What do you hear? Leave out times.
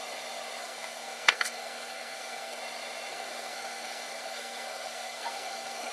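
Electric brew kettle heating water toward the boil: a steady hiss from the water around the 5500-watt Camco element, with a faint hum.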